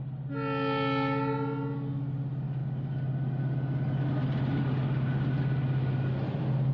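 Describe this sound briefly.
Two Indian express trains passing on parallel tracks, hauled by a WDP4D diesel and a WAP-4 electric locomotive.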